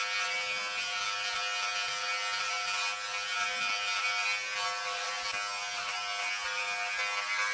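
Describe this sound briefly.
Philips BodyGroom 7000 body groomer's trimmer running with a steady buzz while it cuts chest hair through its 5 mm comb guard.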